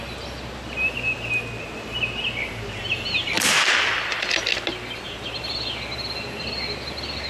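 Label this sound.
rifle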